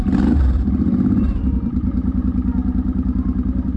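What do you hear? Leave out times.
Suzuki Boulevard M800's V-twin idling just after being started.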